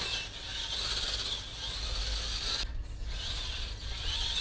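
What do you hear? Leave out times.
Electric motor and gears of a scale RC rock crawler whirring as it crawls.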